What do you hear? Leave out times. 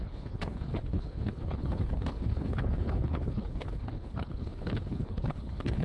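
Wind buffeting a bicycle-mounted camera's microphone at racing speed, over the rumble of tyres on a coarse road surface.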